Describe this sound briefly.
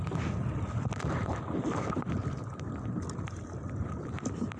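Strong wind buffeting the microphone, with choppy water slapping and splashing against an inflatable kayak as it is paddled through the waves.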